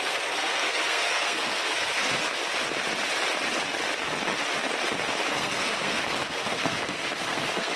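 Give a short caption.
Heavy rain pouring down onto a shelter roof and wet ground: a loud, steady hiss of rain.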